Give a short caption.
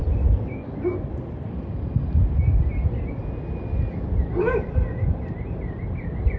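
Small birds calling in several runs of quick repeated chirps, over a constant low rumbling noise.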